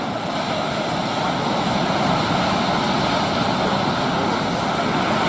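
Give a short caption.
Ocean surf breaking and washing up the beach, a steady rushing that swells and eases slowly, with wind buffeting the microphone.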